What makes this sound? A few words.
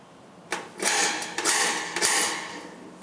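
drill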